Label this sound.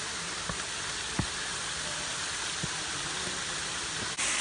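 waterfall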